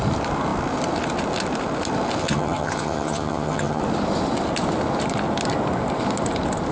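A cat eating from a plastic bowl: a scattered run of small, sharp chewing clicks over a steady low background noise.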